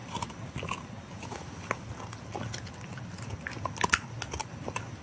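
A dog chewing dried beef lung jerky: irregular soft crunches and clicks of teeth on the dry treat, with a louder cluster of crunches about three and a half seconds in.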